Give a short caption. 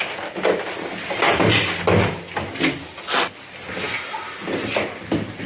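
Kitchen handling clatter: irregular knocks and bumps as a glass bottle and drinking glass are picked up and set down.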